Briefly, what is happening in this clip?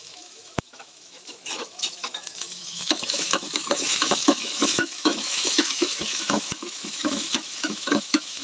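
Chopped vegetables (radish, tomato, onion, carrot, brinjal, green chillies) sizzling in hot oil in an aluminium pot while being stirred with a metal ladle, which clicks and knocks against the pot many times.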